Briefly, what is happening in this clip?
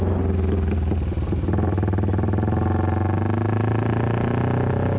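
A Yamaha FZ150i (Vixion) 150 cc single-cylinder four-stroke engine runs loud through an aftermarket GP-style exhaust while being ridden. Its pitch rises and falls again and again as the bike accelerates and eases off the throttle.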